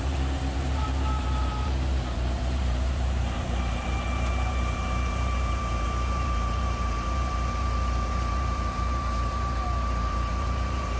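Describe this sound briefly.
Tractor-driven wheat thresher running steadily.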